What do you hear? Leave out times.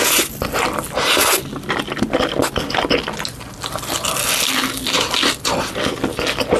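Close-miked eating of crispy fried food: repeated crunchy bites and chewing, the loudest crunches coming in bursts with softer chewing between them.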